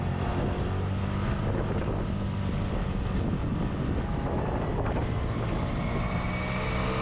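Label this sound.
engine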